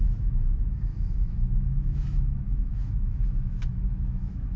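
Steady low road and tyre rumble inside the cabin of a Tesla Model 3 moving slowly in traffic, with a few faint ticks.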